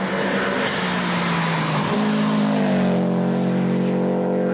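Race car's engine at full throttle as it drives past uphill; the engine note shifts in pitch as the car goes by, then holds a steady drone as it pulls away up the road.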